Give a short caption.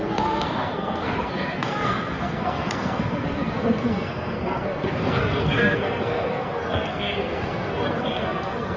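Badminton rally.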